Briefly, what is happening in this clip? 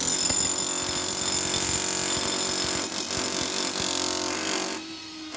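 Electric demolition hammer chipping a concrete wall with a chisel bit: a loud, continuous rattling hammering with a high whine.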